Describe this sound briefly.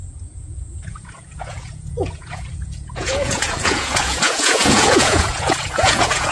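Hands splashing and churning through a shallow muddy stream to grab a fish.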